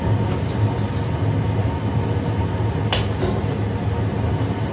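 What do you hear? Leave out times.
Battered pieces deep-frying in oil in a wok, under a steady low hum, with occasional clinks of a metal mesh strainer and ladle against the wok.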